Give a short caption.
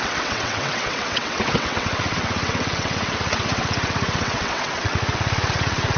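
Steady rush of running shallow floodwater.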